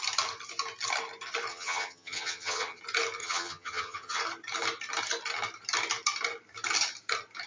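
Metal churning stick spun back and forth between the palms in a stainless-steel mug, giving a rapid, irregular clatter and ticking as it knocks the mug while whisking sour yogurt, sugar and water into buttermilk (ghol). The clatter stops just before the end.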